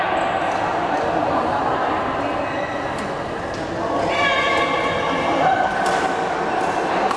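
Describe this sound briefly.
Badminton rackets striking shuttlecocks in rallies on several courts, sharp cracks at irregular intervals, echoing in a large hall over a steady babble of players' voices.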